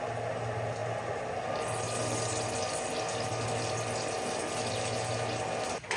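Flood coolant spraying and splashing as a Haas CNC vertical mill drills a metal block with a 27/64 in drill at 900 RPM, over a steady hum from the machine. The sound breaks up and drops off about five and a half seconds in.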